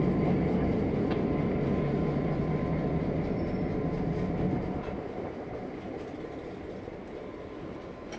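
Diesel-hauled heritage train in a slow switching move, the locomotive and cars rolling past with a low rumble of engine and wheels. The rumble drops off about four and a half seconds in as the train eases down for its stop, with a few faint clicks from the wheels and rails.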